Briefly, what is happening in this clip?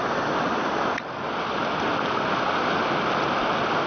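Steady rush of a shallow, rocky river running over stones.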